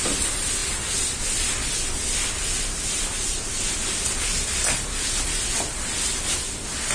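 Cloth duster wiping a chalkboard: repeated rubbing strokes across the board's surface, with a couple of sharper ticks about four and a half seconds in and near the end.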